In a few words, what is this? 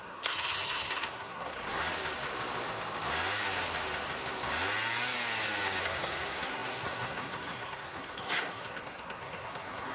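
scooter engine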